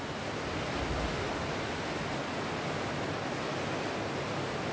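Heavy rain pouring down in a storm, a loud, steady, even hiss.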